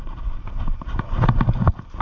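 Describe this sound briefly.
Mountain bike riding down a dirt trail: tyres crunching on the dirt and the bike rattling and clattering over bumps, over a steady low rumble.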